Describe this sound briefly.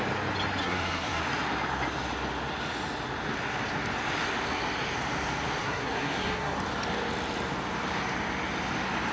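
Cat D5K2 low-ground-pressure bulldozer's diesel engine working under load, with its steel tracks clanking as it pushes dirt.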